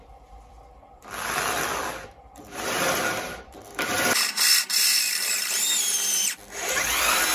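Electric hand drill boring into the steel plate of a homemade lathe bed, in four runs with short pauses between, starting about half a second in.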